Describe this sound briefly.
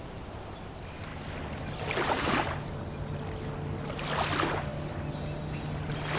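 Riverside outdoor ambience.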